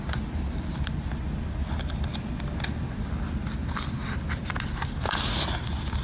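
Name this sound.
yarn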